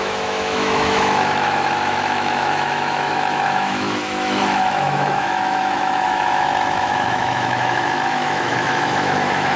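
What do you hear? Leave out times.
Mafell P1cc corded jigsaw starting up and cutting a circle through a black-faced board on its pivoting circle guide. The motor and reciprocating blade run at a steady buzz, with a few brief dips as the cut works round.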